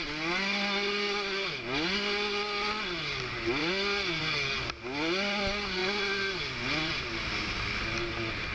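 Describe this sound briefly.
KTM 65cc two-stroke motocross engine heard on board the bike, revving up and dropping back again and again as the rider accelerates and backs off through the track's sections.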